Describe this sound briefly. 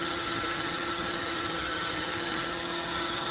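Bixler 3 model plane's electric motor and propeller, heard close from the onboard camera: a whine that rises fast in pitch as the motor spins up to take off.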